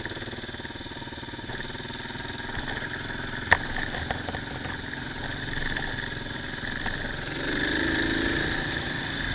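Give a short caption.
Motorcycle engine running steadily under way on a dirt track, with road noise from the tyres.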